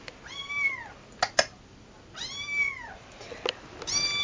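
Five-week-old kitten meowing: three drawn-out, high-pitched meows, each rising and then falling in pitch. A few sharp taps fall between them.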